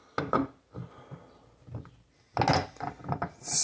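Metal transmission parts handled on a wooden workbench: a few light clicks and knocks, with one louder thunk about two and a half seconds in.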